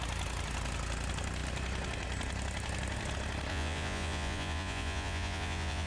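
Mahindra tractor's diesel engine running steadily under load as it pulls a nine-tine cultivator through the soil, its exhaust giving a rapid, even beat.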